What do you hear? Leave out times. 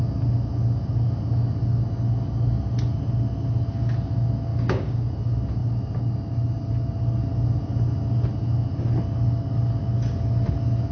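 A steady low mechanical hum throughout, like a nearby appliance motor or fan. A few sharp clicks and snips fall over it.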